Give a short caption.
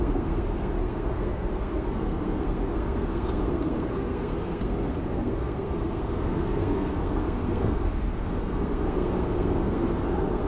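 Steady road and tyre noise of a car cruising at highway speed, heard inside the cabin as an even low rumble.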